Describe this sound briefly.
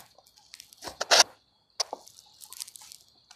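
Irregular crunching and crinkling noises, a scatter of short sharp crackles.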